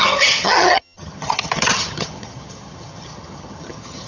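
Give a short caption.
A dog barking and growling in a string of short bursts, loud and strained. After a sudden cut it goes quieter, with a few clicks.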